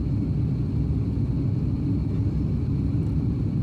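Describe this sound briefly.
Steady low rumble of an Airbus A340-600's four Rolls-Royce Trent 500 engines and rushing air, heard from inside the passenger cabin as the jet climbs after take-off, with a faint steady high whine over it.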